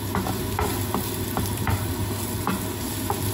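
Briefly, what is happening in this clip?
Onion and garlic sautéing in melted butter in a nonstick frying pan: a faint sizzle over a low steady hum. A wooden spatula taps and clicks against the pan about a dozen times as it stirs.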